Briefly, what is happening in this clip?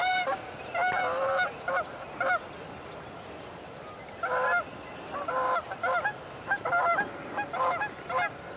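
A flock of geese honking, many calls overlapping in a steady chorus.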